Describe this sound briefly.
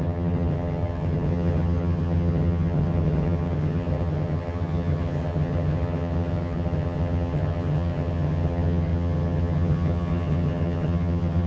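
Inside an MTR C-Train electric multiple unit on the move: a steady rumble of wheels on rail, with faint short whines from the traction motors now and then.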